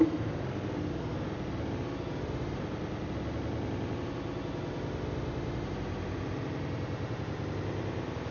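Steady machine hum of café equipment, with one dull knock about a quarter second in as a paper cup of coffee is set down on the counter.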